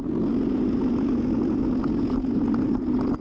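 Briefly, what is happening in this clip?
Steady rumble of wind buffeting and road noise on a camera mounted on a moving bicycle, with a faint high whine over it.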